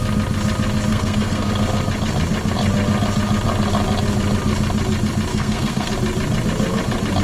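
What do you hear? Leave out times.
Wilesco D21 model live-steam stationary engine running steadily at speed, its piston and flywheel going with a rapid, even mechanical beat.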